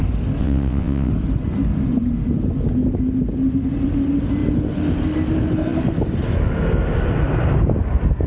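Wind rumbling on the microphone of a moving bicycle, over street traffic. A passing vehicle's engine drones for several seconds, its pitch slowly rising, and fades out about six seconds in.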